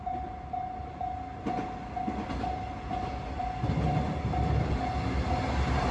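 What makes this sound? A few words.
train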